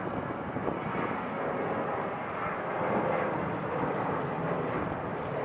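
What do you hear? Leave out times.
Boeing 737-900 jet airliner taking off and climbing out, its twin CFM56 turbofan engines at takeoff power giving a loud, steady roar.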